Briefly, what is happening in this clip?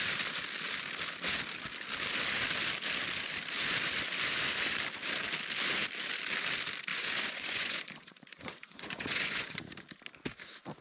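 Clear plastic bag crinkling and rustling as it is handled, in two long stretches with short crackles and knocks between them.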